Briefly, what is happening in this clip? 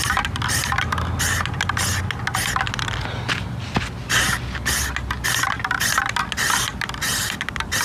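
Aerosol can of matte high-heat spray paint hissing in many short, irregular bursts as another coat is sprayed onto a dirt bike exhaust pipe.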